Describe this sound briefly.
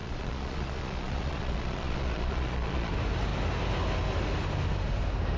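Steady street ambience.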